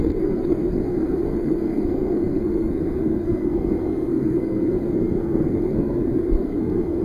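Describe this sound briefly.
Whitewater cascade rushing steadily through a narrow rock gorge.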